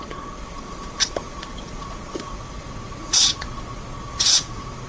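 Aerosol can of penetrating oil sprayed through its straw in two short hissing bursts about a second apart, with a light click before them.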